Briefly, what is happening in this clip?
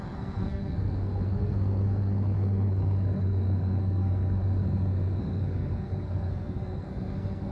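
Quanum Nova quadcopter's electric motors and propellers whirring, heard close up from a camera mounted on the quadcopter.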